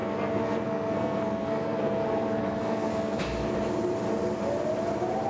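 Blanchard 20D rotary surface grinder running with its magnetic chuck table turning: a steady machine hum with a steady whine. There is a single sharp click a little past three seconds, and a tone rising in pitch near the end.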